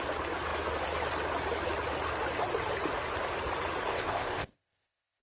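Running water flowing steadily, a dense even rush that cuts off suddenly about four and a half seconds in.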